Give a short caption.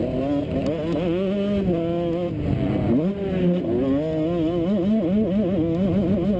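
Motocross bike engine heard on board while racing, revving up and dropping back again and again as the rider works the throttle and gears over the track.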